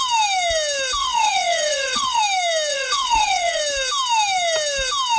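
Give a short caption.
Minecraft fire-alarm mod's siren and fire bell sounding after a pull station is pulled.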